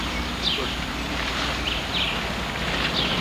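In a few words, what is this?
birds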